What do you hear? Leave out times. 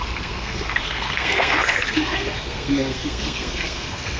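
River water running steadily, with bird calls now and then over it.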